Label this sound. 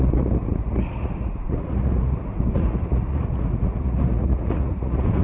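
wind noise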